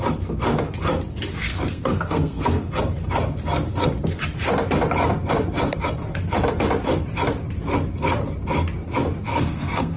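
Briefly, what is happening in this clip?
Sharp L&IJ White #6 cooper's drawknife shaving wood in a continuous run of quick, rasping strokes.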